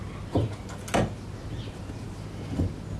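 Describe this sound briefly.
A few sharp, sparse metal clicks from end-cutting pliers working at small pins in a freshly glued guitar headstock veneer.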